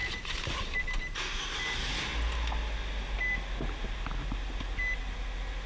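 Nissan Versa's dashboard warning chime giving short high beeps every second or two, heard inside the car with its door open. A low steady rumble sets in about two seconds in.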